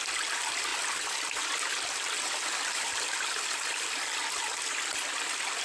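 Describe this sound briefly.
Small forest creek babbling and trickling steadily, with a few sharp clicks now and then.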